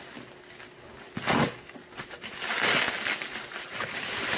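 Plastic mailer bag and bubble wrap crinkling and rustling as a tightly packed parcel is pulled open, with louder rustles about one and a half seconds in and again around three seconds in.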